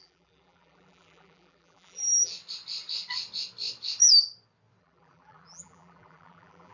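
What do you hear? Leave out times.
Asian glossy starling (cucak keling) calling.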